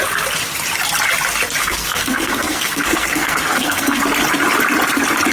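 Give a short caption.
Kitchen tap running into a pot of soaked chickpeas in a stainless steel sink while hands rub and swish them, rinsing off the loosened chickpea skins.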